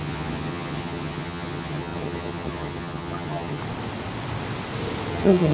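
Steady outdoor background hiss in an open field, with no distinct events; a person's voice begins near the end.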